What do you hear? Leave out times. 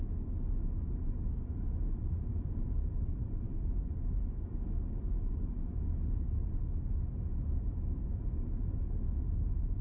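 Car driving at a steady pace: a continuous low rumble of engine and road noise.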